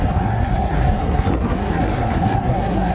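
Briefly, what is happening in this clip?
Steady wind noise on an onboard go-kart camera's microphone at racing speed, over the go-kart's engine running underneath with a faint whine that shifts in pitch.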